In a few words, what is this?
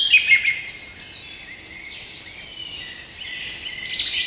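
bird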